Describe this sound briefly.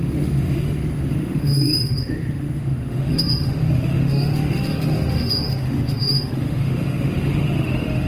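City street traffic: a steady rumble of car engines idling and moving through an intersection.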